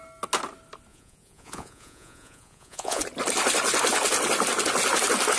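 A hand splashing and churning in a basin of foamy, muddy water as a plastic toy is scrubbed. This starts about halfway in with loud, dense splashing, after a quieter stretch with a few light plastic knocks.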